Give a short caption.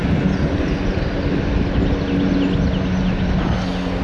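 A distant engine drones steadily over low rumbling wind and water noise.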